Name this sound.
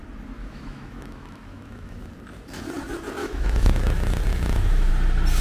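car engine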